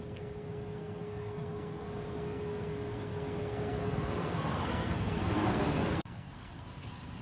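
Road vehicle passing: a steady hum that swells louder over a few seconds, then cuts off suddenly about five and a half seconds in.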